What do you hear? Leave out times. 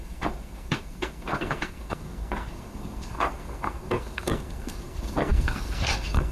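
Irregular light clicks and taps of small parts being handled: a bent steel rod and a small wooden table-football goal with a string net, turned over in gloved hands and set down on the work surface.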